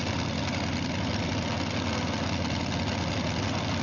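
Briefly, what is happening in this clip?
Modified pulling tractor's several supercharged engines at full throttle under load, pitch wavering and loudness building as it drags the sled.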